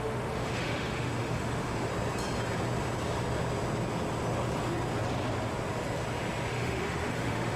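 Automatic tray-forming packaging machine running: a steady low hum under dense, even mechanical noise, with a few faint brief clicks or hisses.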